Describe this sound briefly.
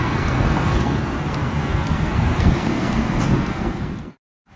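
Outdoor street ambience of road traffic.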